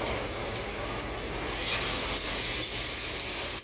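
Passenger train coaches rolling slowly along the platform with a steady low rumble, then three short high-pitched squeals from the wheels and brakes in the last two seconds, the last the loudest, as the train draws to a stop.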